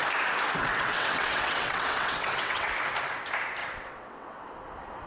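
Small roomful of people applauding, a dense patter of claps that dies away about four seconds in, leaving a quiet steady hiss.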